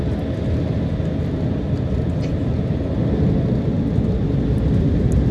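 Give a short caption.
Jet airliner's engines heard from inside the cabin over the wing, spooling up to takeoff thrust.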